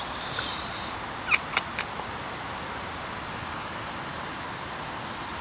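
Steady high-pitched buzz of an insect chorus, with a brief rustle about half a second in and a few light clicks about one and a half seconds in.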